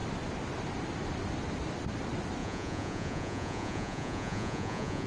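Heavy rain pouring down in a steady, dense hiss. A brief low thump about one and a half seconds in.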